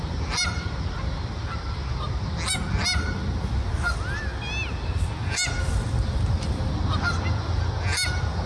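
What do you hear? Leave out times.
Geese honking.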